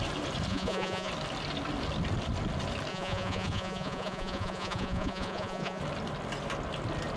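Omelette frying in a pan of hot oil: a steady sizzle with scattered crackles and spits, plus irregular low thumps.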